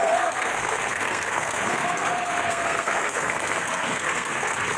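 Audience applauding steadily after a solo cello performance, with a thin held whistle-like tone at the very start and again through the middle.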